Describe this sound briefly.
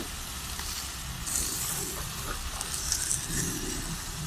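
Mushrooms frying in a pan on a camping stove.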